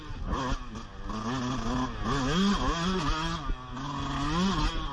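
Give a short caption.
Dirt bike engine heard from on board, revving up and down again and again at low speed, with other dirt bikes running close by.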